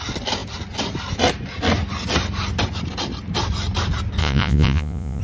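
Snow being scraped and crunched: a quick, uneven run of short rasping strokes that cuts off sharply about four and a half seconds in.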